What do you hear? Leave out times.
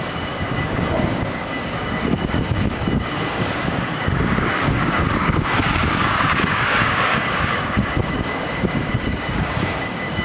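Freight train of hopper wagons rolling over a level crossing, its wheels rumbling and clattering, while the crossing's warning bells ring as a steady high tone.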